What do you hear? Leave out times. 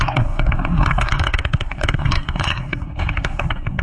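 Wind buffeting the microphone of a camera riding on a bicycle, with frequent rattles and knocks from the bike going over uneven pavement.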